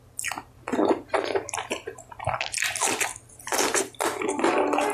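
A person biting into and chewing a raw cucumber slice, with wet, irregular crunches and mouth clicks.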